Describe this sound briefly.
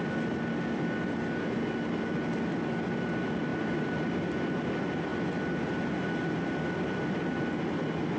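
Steady cabin noise inside a Boeing 737-800 in flight, heard from a window seat beside the wing: the CFM56-7B turbofans and rushing air make an even drone with a constant low hum and a thin high whine.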